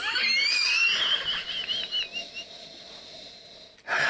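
A man's high-pitched, wheezing laughter, squeaking in quick pulses and trailing off.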